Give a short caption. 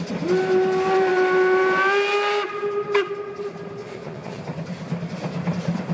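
A 750 mm narrow-gauge steam locomotive, 99 1762, working a train with a steady rhythmic chuff.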